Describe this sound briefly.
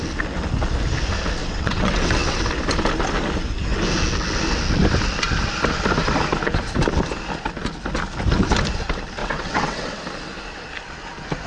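Mountain bike running fast down a rough trail: tyres rolling over gravel and rock while the bike rattles over bumps, with wind rumbling on the microphone. The noise rises and falls with the speed and roughness of the ground.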